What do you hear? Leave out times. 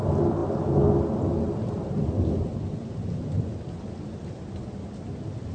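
Thunder.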